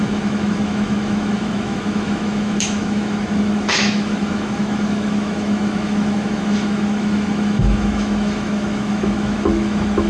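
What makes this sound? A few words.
MIG welder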